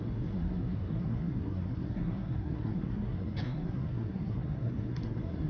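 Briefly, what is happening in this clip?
Steady cabin roar of a Boeing 777-200ER in flight, heard from a window seat over the wing: its Rolls-Royce Trent engines and the rush of air along the fuselage, mostly a low rumble, during the descent.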